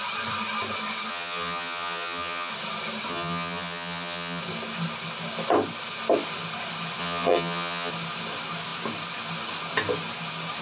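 Wooden spatula stirring squid and onions in a wok, knocking against the pan, over a low steady frying sizzle. Three sharp knocks come about halfway through, with a few fainter taps near the end.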